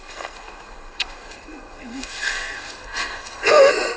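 A person's voice: a breathy sound about halfway through, then a short, loud, high-pitched vocal sound near the end, with quiet in between.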